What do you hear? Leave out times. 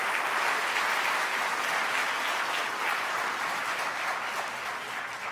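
Audience applauding.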